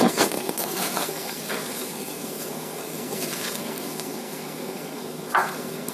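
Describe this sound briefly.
Steel spoon scooping thick curry out of a steel pan into a ceramic serving bowl.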